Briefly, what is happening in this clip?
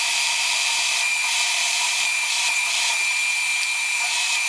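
Milling-machine spindle driving a twist drill into round metal bar stock: a pilot hole, to be opened up with an 8.9 mm drill. It is a steady high whine with cutting hiss.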